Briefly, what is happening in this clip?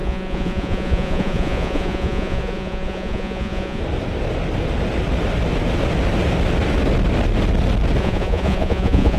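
Car being driven at speed on a racetrack: engine running under load, mixed with heavy wind buffeting on the microphone.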